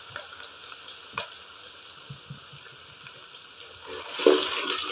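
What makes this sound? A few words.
frying pan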